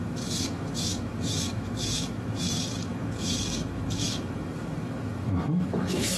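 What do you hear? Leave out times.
Vintage 5/8 straight razor scraping through stubble on the third pass: short, quick strokes, heard as rapid runs of faint rasps.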